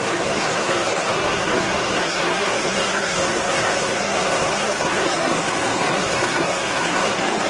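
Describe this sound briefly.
A vehicle engine running steadily and loudly, a constant even noise with faint steady tones and no change in speed or level.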